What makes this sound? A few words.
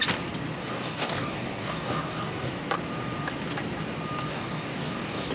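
reversing alarm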